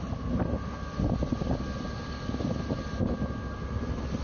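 Motor scooter running steadily along a road, its engine hum mixed with a low wind rumble on the microphone.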